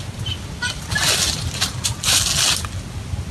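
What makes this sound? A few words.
chicken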